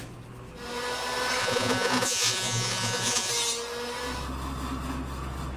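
Metal tool scraping and rubbing on a small brass sword fitting clamped in a bench vise, starting about half a second in with a scratchy sound and some ringing tones, loudest through the middle and quieter in the last two seconds.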